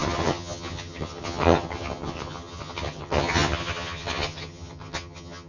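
Crinkly rustling as cross-stitch works in progress are handled and swapped, with a few short sharp ticks in the second half.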